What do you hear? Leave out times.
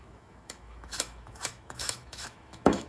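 Metal spoon spreading milk over a cake layer in a steel cake ring: a run of light scrapes and taps.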